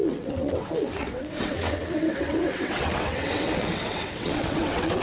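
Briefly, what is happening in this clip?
Several fancy pigeons cooing, their low, warbling coos overlapping, with a few faint clicks.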